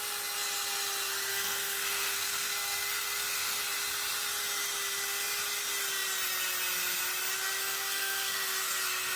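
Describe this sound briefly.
Rotary grinder with a mounted grinding stone running against the cast-iron inlet port of a classic Mini A-series cylinder head, a continuous grinding rasp.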